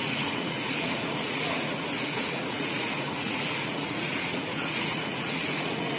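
Automatic napkin and cutlery packing machine running: a steady mechanical hum with a high hiss that swells and fades about one and a half times a second with the machine's cycle.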